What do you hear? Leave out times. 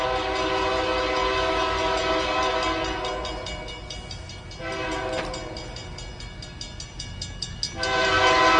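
Approaching diesel locomotive sounding its multi-chime air horn, a chord of several tones, in the grade-crossing pattern.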